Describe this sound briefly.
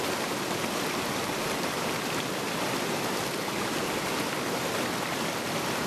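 Mountain stream rushing steadily over rocks.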